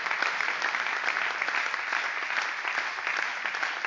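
A small crowd of spectators clapping after a point ends in a table tennis match, steady applause with many separate hand claps.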